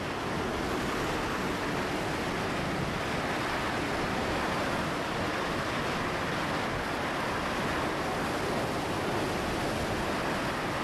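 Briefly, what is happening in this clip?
Hurricane-force wind and driving rain: a loud, steady rushing noise.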